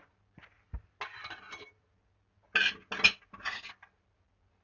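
Kitchen utensil clatter and clinks as garlic cloves, green chillies and raw mango pieces are scooped from a steel pan into a glass jar. It comes in several short bursts, the loudest about three seconds in.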